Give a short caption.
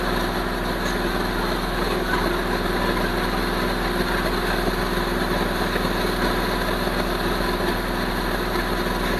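Hot air rework station blowing steadily, an even rush of air and fan hum with a few constant tones, as its nozzle heats a component on a laptop logic board.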